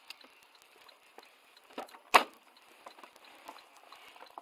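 Inside a stopped car: faint scattered clicks and small knocks over a quiet background, with one sharp knock a little over two seconds in.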